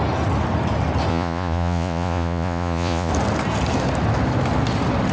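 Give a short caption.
Outdoor city ambience: a steady low rumble with a few faint light clicks and faint distant voices.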